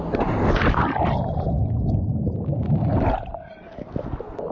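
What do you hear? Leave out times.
Rushing stream water.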